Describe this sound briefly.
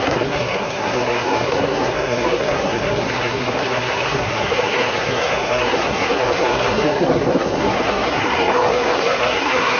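Airbus H135 helicopter with twin Pratt & Whitney PW206B3 turboshafts lifting off and climbing away: rotor and turbine noise.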